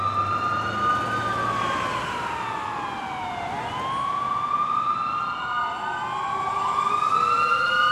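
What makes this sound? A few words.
siren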